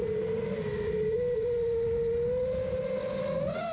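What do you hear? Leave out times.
Nazgul FPV quadcopter's motors and propellers, on a 6S battery, whining at a fairly steady pitch with a rough buzz underneath.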